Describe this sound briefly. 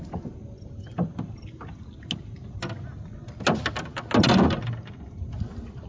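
A hooked bream splashing and thrashing at the water's surface beside an aluminum jon boat as it is reeled in, with scattered knocks and rattles.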